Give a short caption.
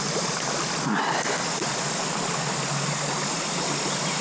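Shallow creek water flowing steadily over a riffle, with a few brief bumps of handling close by, the loudest late on.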